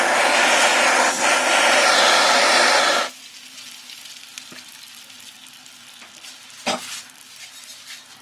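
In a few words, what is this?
blowtorch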